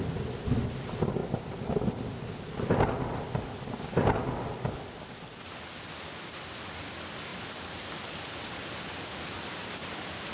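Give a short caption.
Steady splashing of water pouring from a wall spout into a koi pond, a small garden waterfall.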